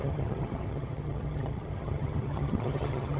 龍蝦洞, Hsiao Liouciou Island - Sound of the waves
Sound of the waves, Chicken sounds
Zoom H2n MS+XY
Liouciou Township, Pingtung County, Taiwan